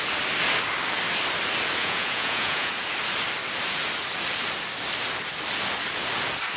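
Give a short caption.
Compressed-air blow gun at about 90 PSI blasting a steady hiss of air through a window air conditioner's coil fins, blowing the sprayed-on cleaner and loosened grime out.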